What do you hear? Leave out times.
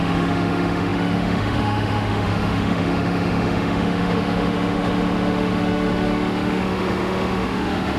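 Racing car's V8 engine with individual intake stacks, heard from inside the open cockpit at speed on track. Its pitch holds steady for long stretches and rises and falls slowly as the driver works the throttle and gears, over a haze of wind and road noise.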